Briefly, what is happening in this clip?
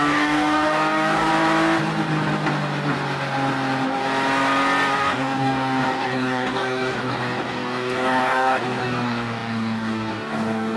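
BMW E36 race car's engine at racing speed, heard from inside the cabin. Its pitch climbs through each gear and drops at every shift, and the revs sag and waver through the corners.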